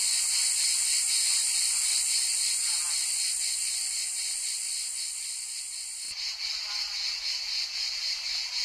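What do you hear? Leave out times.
A dense, steady chorus of shrilling insects with a fast, fine pulsing.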